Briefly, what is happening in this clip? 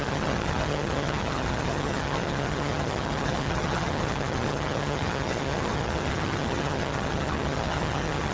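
Steady rushing noise of the SS Badger car ferry's churning propeller wake, heard from the stern deck, with a low steady hum underneath.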